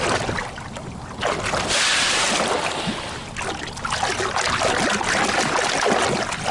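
Sea water sloshing and splashing, with a louder rushing hiss about one and a half seconds in that lasts about a second.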